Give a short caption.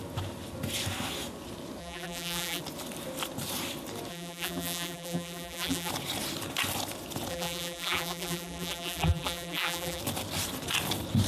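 Kitchen handling sounds from food preparation.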